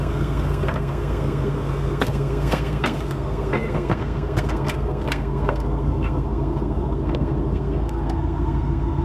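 Pickup truck engine idling steadily, with scattered sharp knocks and clatters from someone climbing over the truck bed and onto the boat.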